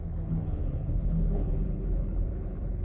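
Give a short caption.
A car driving on a paved mountain road, heard from inside: a steady low engine and tyre rumble.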